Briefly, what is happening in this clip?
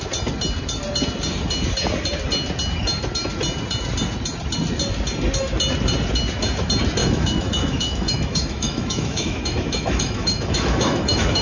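A freight train's cars rolling past close by: tank cars, flatcars and covered hoppers.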